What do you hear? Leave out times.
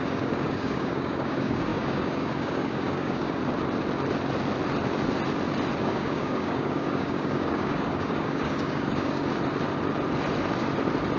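Motorcycle riding at highway speed: a steady rush of wind and road noise, with a low, steady engine hum underneath.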